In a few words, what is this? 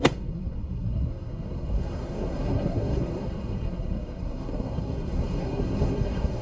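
surf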